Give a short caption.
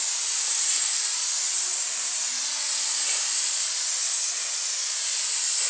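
Compressed-air spray gun spraying U-POL Raptor bedliner coating: a steady hiss.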